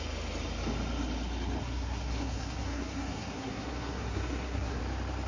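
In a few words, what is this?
tractor engine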